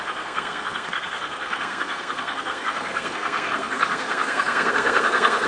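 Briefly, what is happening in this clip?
DCC sound decoder in an O gauge model LNER A4 Pacific playing fast steam exhaust beats, with hiss, as the locomotive runs at speed along the track. The sound grows steadily louder as the train comes closer.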